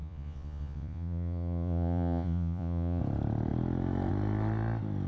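Honda CB Shine 125 cc single-cylinder engine through an Akrapovic carbon-fibre exhaust with the dB killer removed, accelerating hard. Choppy exhaust pulses at first give way to a climbing engine note, which dips briefly about two and a half seconds in and again near the end.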